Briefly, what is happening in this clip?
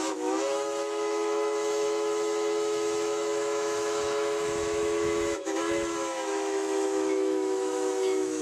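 Steam locomotive's chime whistle blowing two long blasts, several notes sounding together over a hiss of steam. Before and after the whistle, the locomotive's bell rings in a slow, steady beat.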